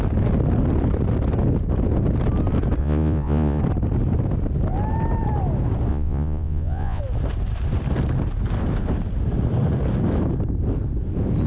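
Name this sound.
wind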